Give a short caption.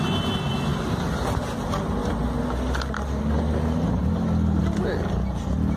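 Low, steady rumble of a car engine idling, with traffic noise, faint indistinct voices and a couple of light knocks.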